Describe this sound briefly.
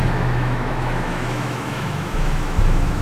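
Street ambience.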